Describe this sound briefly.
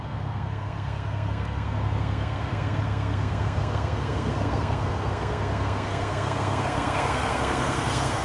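Distant engine noise.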